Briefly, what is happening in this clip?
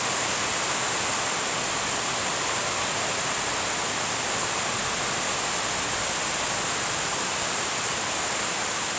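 Heavy rain falling steadily on trees, grass and leaves as an even, unbroken hiss.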